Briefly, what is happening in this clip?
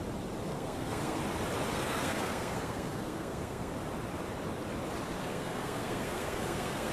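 Ocean surf.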